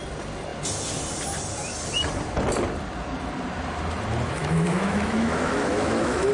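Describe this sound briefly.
ZiU-682G trolleybus pulling away from a stop.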